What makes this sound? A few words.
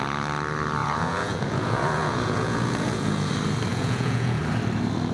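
pit bike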